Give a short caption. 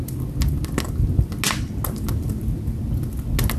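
Campfire of split logs and green conifer boughs crackling and popping.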